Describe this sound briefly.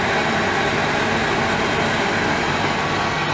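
Ultrasonic cleaning tank running, with water churning and a circulation pump motor humming, as a steady dense noise.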